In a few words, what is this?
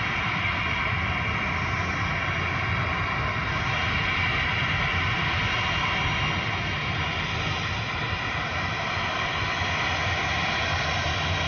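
turboprop airplane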